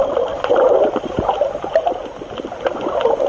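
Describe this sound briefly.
Water heard through a waterproof camera's built-in microphone while it is submerged.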